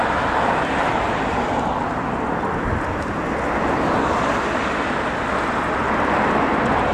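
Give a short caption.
Class 37 diesel locomotives' English Electric engines running, a steady loud rumble.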